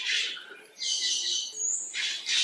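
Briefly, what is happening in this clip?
Young macaques squealing and screeching, high-pitched calls that come in bouts of rapid repeated notes with short pauses between them.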